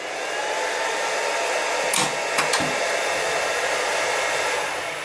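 A CNC machine's Z-axis servo motor running, a steady whir that eases down about four and a half seconds in. A few sharp clicks of panel switches come partway through.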